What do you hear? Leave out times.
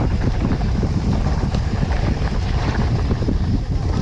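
Mountain bike ridden over a rough dirt trail: wind buffeting the camera microphone, with the rattle of the bike and tyres over the ground as a stream of quick clicks and knocks.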